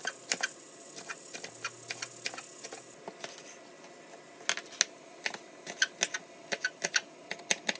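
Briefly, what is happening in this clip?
Chef's knife chopping scallions and red chili on a wooden cutting board: quick, irregular taps of the blade striking the board.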